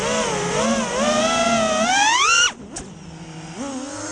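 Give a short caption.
FPV drone's motors and propellers whining, the pitch wavering up and down with each throttle change.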